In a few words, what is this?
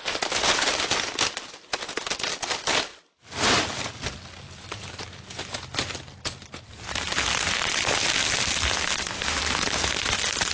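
foliage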